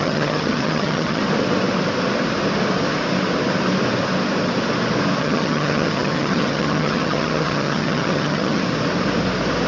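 A steady, even hiss that does not change or break.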